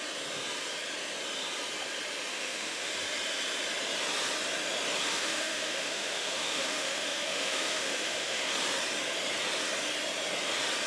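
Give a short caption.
Electric mixer running steadily with a motor whine, whipping cream and sweetened condensed milk toward stiff peaks for an ice cream base.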